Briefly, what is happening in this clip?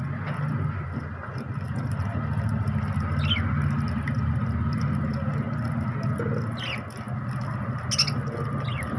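Water dribbling from a garden hose into a budgerigar cage's bath dish, with budgerigars chirping now and then.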